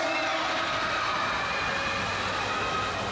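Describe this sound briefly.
Commentary over a public-address system, echoing and hard to make out in a large hall, over a steady noise of crowd and hall ambience.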